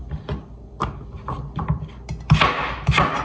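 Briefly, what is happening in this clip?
Chef's knife chopping peeled carrots on a cutting board: irregular sharp strokes of the blade through the carrot onto the board, in clusters with short pauses between.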